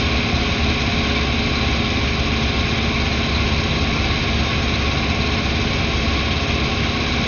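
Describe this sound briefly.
Antonov An-2 biplane's nine-cylinder radial engine and propeller running steadily in flight, heard from inside the cabin as a loud, constant drone with a strong low end.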